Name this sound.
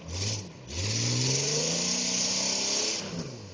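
SUV engine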